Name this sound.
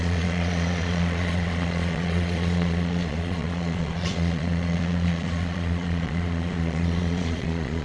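engine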